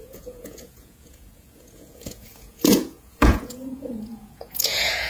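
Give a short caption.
Handling noises at a desk.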